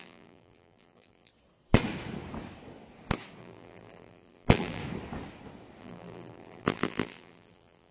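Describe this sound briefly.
Consumer fireworks cake (Power Series White Out, a 10-shot all-white strobe cake) firing shot after shot.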